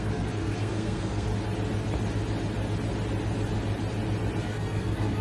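A steady low machine hum with an even hiss, unchanging throughout.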